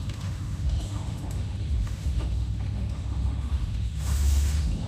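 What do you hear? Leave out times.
Chickens clucking, over a steady low rumble and a few faint clicks.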